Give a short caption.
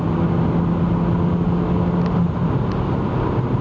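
1999 Saab 9-3 Turbo's turbocharged four-cylinder engine, fitted with an aftermarket intake, pulling hard under acceleration, heard from inside the cabin.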